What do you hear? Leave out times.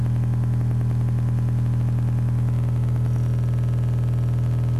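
Steady low bass test tone (40 Hz) playing through a Rockford Fosgate P3 12-inch subwoofer in a sealed fiberglass enclosure, driven by a Punch PBR500X1 amplifier whose gain is being set just below clipping.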